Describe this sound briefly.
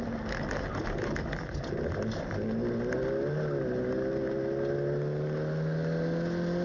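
Small car's engine heard from inside the cabin while driven hard on a race track. It pulls up through the revs and drops suddenly in pitch at the gear changes.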